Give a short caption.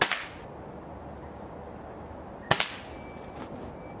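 Walther LP53 spring-piston air pistol firing .177 pellets.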